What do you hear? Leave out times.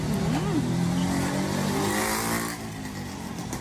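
Busy street ambience: motor-vehicle engine noise with a steady low hum throughout, and scattered voices of people nearby.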